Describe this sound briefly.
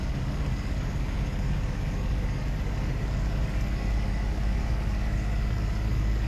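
Diesel engine of a Kato mobile crane on a Mitsubishi chassis running while driving on the road, heard from inside the cab as a steady low drone.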